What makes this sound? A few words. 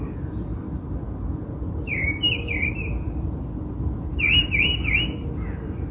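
bird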